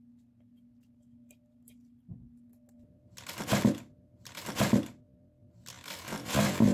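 Plastic carrier bag rustling and crinkling in three loud bursts about a second apart as a slime tub is pushed into it. Before that, a few faint clicks and a soft thump.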